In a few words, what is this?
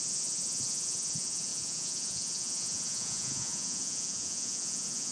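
insects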